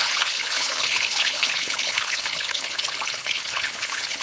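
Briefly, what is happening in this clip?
Snakehead fish deep-frying in a wok of hot oil: a steady sizzle packed with fine crackles.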